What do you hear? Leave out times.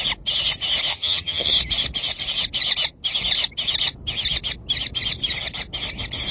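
Kingfisher nestlings calling.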